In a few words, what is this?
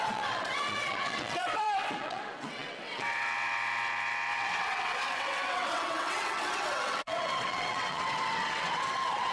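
scoreboard horn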